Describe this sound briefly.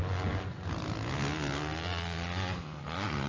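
Motocross race bikes' engines revving up and down repeatedly as several bikes brake into and accelerate out of a dirt corner, one passing after another.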